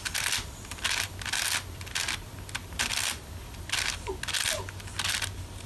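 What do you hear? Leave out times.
Plastic layers of a 6x6 Rubik's Cube being turned by hand, a string of short scraping clicks coming singly or in quick pairs with brief pauses: the moves of the OLL parity algorithm.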